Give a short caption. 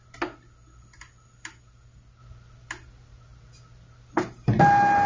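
Zebra GK420t desktop label printer feeding label stock after its feed button is pressed: a few light clicks.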